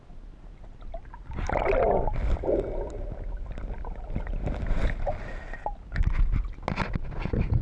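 Water sloshing and splashing as a hand net is swept through a stream and lifted out, with several sharp knocks in the later part.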